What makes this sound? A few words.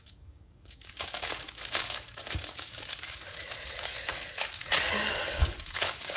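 plastic packaging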